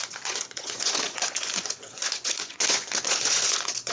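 Plastic bag of hard candies crinkling and crackling in uneven spurts as hands struggle to tear it open.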